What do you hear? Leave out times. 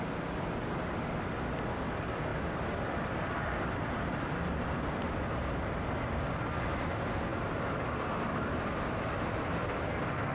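Jet airliner engines running, a steady rush of noise that grows louder.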